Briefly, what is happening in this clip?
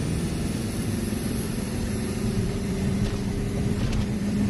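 Ford 7.3 Powerstroke V8 turbodiesel at full throttle, accelerating hard from highway speed, heard from inside the cab.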